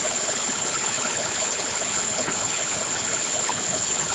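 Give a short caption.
Slurry from the emptied gold-ore drums pouring out of pipes through cloth filter bags into a concrete settling pit: a steady rushing splash of water, with a steady high-pitched whine over it.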